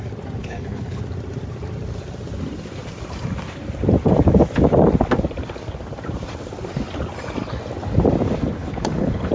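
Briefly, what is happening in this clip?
Boat motor running steadily with a low hum as the boat travels on the river, with two loud, irregular rumbling surges late on.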